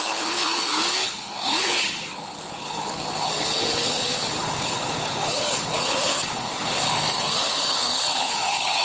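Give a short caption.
HPI Savage X 4.6's small two-stroke nitro engine revving up and down over and over as the 1/8 monster truck drives, its pitch rising and falling with the throttle and dipping briefly several times.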